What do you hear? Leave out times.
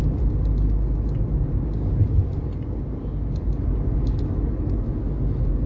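Steady low rumble of a car's engine and tyres heard from inside the cabin while driving at road speed.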